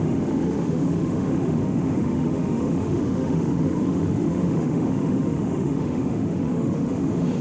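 Steady cabin noise of an Airbus A320-family airliner in flight: an even, low rush of engine and airflow heard from inside the cabin, unchanging throughout.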